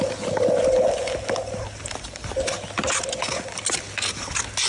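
Skate blades gliding over clear lake ice with a wavering hum for the first two seconds, then again briefly about three seconds in. Over this come sharp clicks and taps of ski-pole tips and blades striking the ice.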